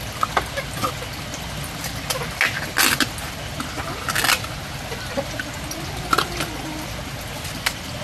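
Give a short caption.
Bamboo shoots being peeled and handled by hand: scattered light clicks and taps.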